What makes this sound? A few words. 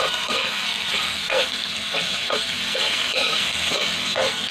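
frying food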